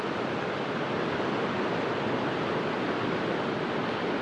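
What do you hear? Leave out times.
Small waves breaking and washing across a wide, shallow sandy beach.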